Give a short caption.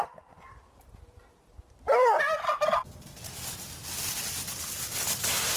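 Turkey gobbling.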